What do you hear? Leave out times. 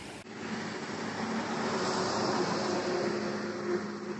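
Floodwater spilling over a road in a steady rush, with wind buffeting the microphone.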